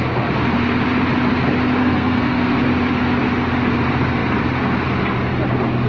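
Hyundai excavator's diesel engine running steadily under load as it swings its boom and bucket, with a humming tone that holds through the middle and a lower hum under it.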